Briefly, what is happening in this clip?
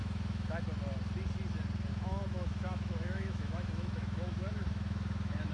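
A steady low engine drone runs throughout, with fainter talking over it.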